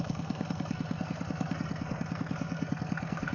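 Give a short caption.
Single-cylinder diesel engine of a two-wheel walking tractor running steadily at idle, a fast, even chugging that does not change.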